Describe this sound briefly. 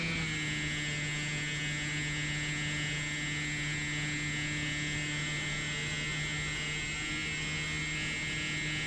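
Electric motor and propeller of a GWS Slow Stick model plane humming, heard from on board.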